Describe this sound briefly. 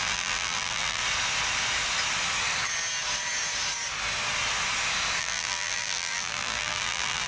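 Angle grinder working a steel padding plate: a steady high hiss of the disc on steel.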